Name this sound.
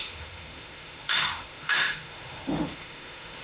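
spatula on pot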